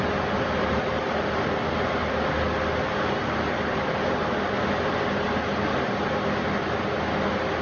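Škoda 15Tr trolleybus running while it is driven, heard from the driver's cab: a loud, steady machine noise with a faint hum that does not change.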